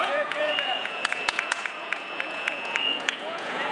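Crowd chatter echoing in a large hall, with a steady high-pitched tone held for about two and a half seconds from just under a second in, and a scatter of sharp clicks or claps while it sounds.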